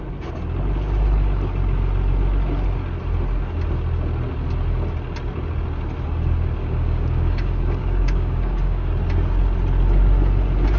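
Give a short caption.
Truck engine running inside the cab as it drives slowly over a rough track, a steady low drone with light knocks and rattles from the bumpy ride.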